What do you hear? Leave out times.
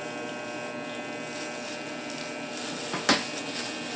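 Corded electric hair clipper running steadily with no guard attached, buzzing while it shaves the sides of a toddler's head. Several brief knocks break through.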